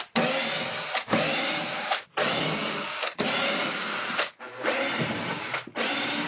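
Makita cordless drill-driver backing wood screws out of a plywood panel, run in about eight short bursts of under a second each, with brief stops between them.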